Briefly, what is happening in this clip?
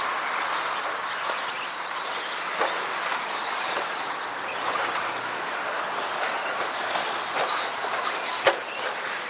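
Electric 1/10-scale RC stadium trucks running laps on a race track, a steady hiss of motors and tyres.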